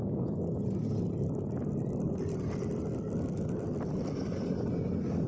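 Motorcycle engine running steadily while riding slowly in city traffic: a steady low rumble.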